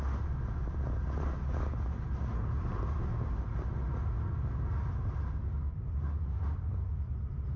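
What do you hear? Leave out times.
KTM-19 (71-619KT) tram running, heard from inside the car: a steady low rumble of wheels on rails with a faint motor whine.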